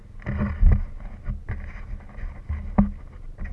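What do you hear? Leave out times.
Muffled rumbling and rattling from an ATV jolting over rough trail.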